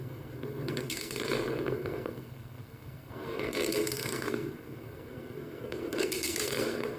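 Black felt-tip marker tip rubbing across paper as circles are drawn, in three strokes about a second long each, roughly two and a half seconds apart.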